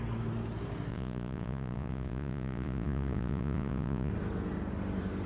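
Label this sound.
engine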